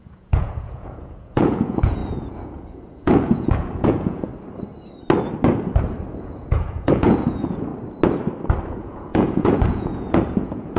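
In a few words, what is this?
fireworks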